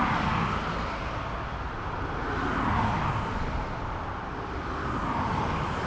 Berlin Buch, Deutschland - Autobahn, narrow underpass
narrow Autobahn underpass, a group of cyclists stop in order to let pedestrians walk through. Sound of passing-by cars
(Sony PCM D50)